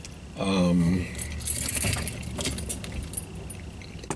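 Light metallic jingling and scattered clicks, with a short hum from a man's voice about half a second in and another, louder one near the end.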